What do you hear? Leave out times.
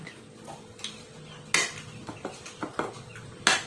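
Fork and spoon clinking and scraping against plastic plates while eating noodles and rice: irregular sharp clicks, a few of them louder knocks.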